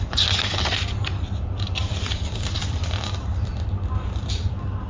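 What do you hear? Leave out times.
A folded paper instruction leaflet being unfolded and leafed through by hand, rustling and crinkling.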